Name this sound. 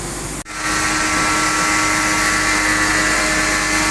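pressure washer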